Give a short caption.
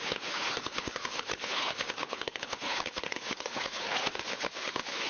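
Fireworks finale: a dense, continuous barrage of bangs and crackling, many shells going off at once.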